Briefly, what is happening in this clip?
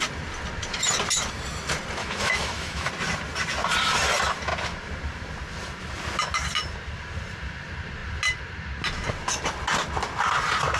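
Folding camp furniture being set up: fabric rustling and metal clicks as a folding camp chair is opened.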